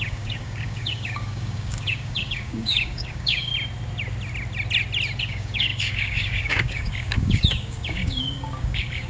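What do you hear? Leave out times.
Purple martins chirping and chattering, many short calls and down-slurred notes in quick succession, over a steady low hum.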